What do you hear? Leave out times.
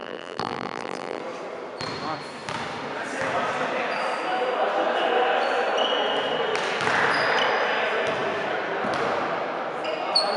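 Gym sounds during a basketball game: a basketball bouncing on the court and voices echoing in the hall.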